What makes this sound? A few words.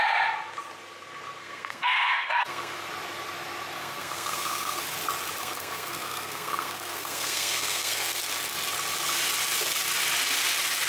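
batter sizzling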